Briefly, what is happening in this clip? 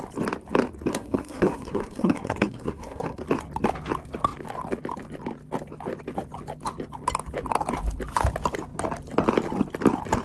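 Close-up biting and chewing of lumps of chalk and clay.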